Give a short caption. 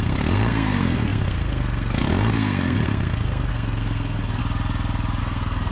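Royal Enfield Himalayan's 411 cc single-cylinder engine idling while still cold after a cold start.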